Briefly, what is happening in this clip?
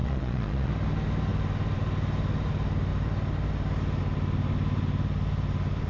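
A motor vehicle's engine running at a steady speed, a constant low drone with a haze of driving noise that hardly changes.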